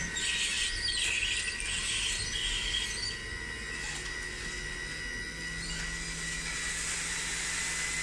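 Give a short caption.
Electric hydraulic pump of a radio-controlled tipper trailer whining steadily as it raises the tipper bed. Later on there is a hiss of gravel sliding out of the tilted bed.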